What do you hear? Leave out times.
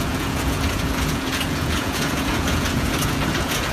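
Small hail mixed with rain falling on wet concrete and grass: a dense, steady patter of countless tiny ticks over a hiss.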